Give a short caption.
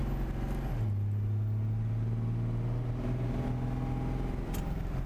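Turbocharged Cummins 5.9-litre inline-six diesel in a Dodge Ram pulling hard at full throttle.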